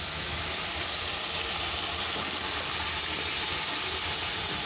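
Cooked, mashed toor dal poured from a pressure cooker pot into a hot pan of frying onion-tomato masala, with a steady sizzle from the pan.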